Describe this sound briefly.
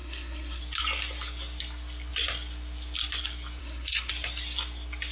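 Close-up chewing of udon noodles and vegetable tempura: many small crunches and wet mouth clicks.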